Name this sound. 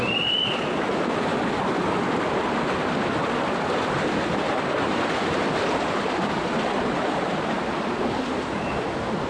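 stream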